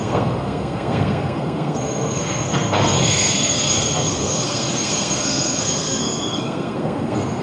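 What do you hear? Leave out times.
Slow-moving freight hopper wagons, their steel wheels squealing on the rails in a high, steady whine over a low rumble.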